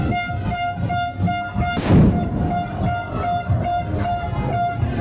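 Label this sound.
firecracker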